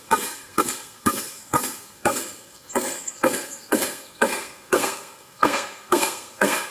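Claw hammer driving a nail into a wooden crossbar on a timber post, about fifteen steady blows at roughly two a second.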